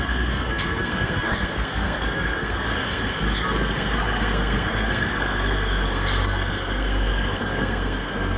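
Grand Central Class 180 diesel multiple unit running past on an adjacent track, a steady low rumble of engines and wheels with occasional sharp clicks.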